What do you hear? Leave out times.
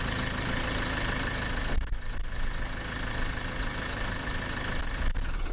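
Ford Transit MK7 van's engine running as the van is manoeuvred in to the kerb and left idling.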